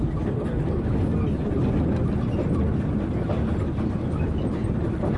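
Moscow Monorail train running along its elevated beam, heard from inside the car: a steady low rumble with a few sharp knocks, the loudest near the end.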